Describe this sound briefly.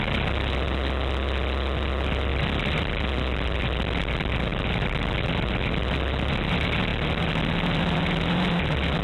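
Kawasaki Teryx4 UTV's V-twin engine running while under way on a dirt road, with steady wind and tyre noise through the open cab.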